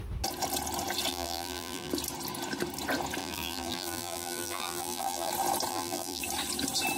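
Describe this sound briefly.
Water running faintly from a bathroom tap into a washbasin as a toothbrush is rinsed under the stream.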